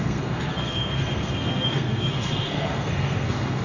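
Steady street traffic noise with a low hum, and a faint high-pitched tone for about two seconds in the middle.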